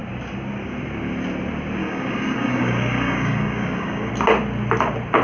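A low steady hum, then four sharp clicks and knocks in the last two seconds, as of hands handling the scooter's plastic dashboard panel.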